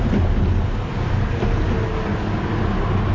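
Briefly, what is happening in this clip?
Bicycle riding over a paved sidewalk: a steady rolling rumble and hiss, with a few faint clicks.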